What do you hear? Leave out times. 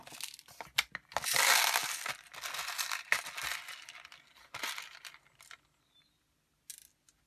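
Hands working at a 3D-printed plastic robot base: a run of sharp metallic clicks and clinks, like steel ball bearings rattling into the plastic bearing race, mixed with crinkling and rustling.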